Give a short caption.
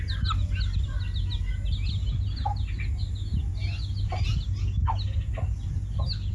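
Aseel chicks peeping almost constantly in short high chirps, with occasional clucking from the adult fowl, over a low steady hum.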